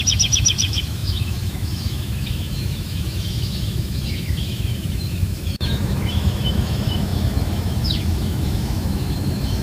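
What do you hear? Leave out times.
Outdoor ambience.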